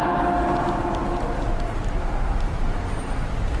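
A pause in a sermon: the preacher's voice dies away in the reverberant hall, leaving a steady low background rumble of room noise picked up through the microphone.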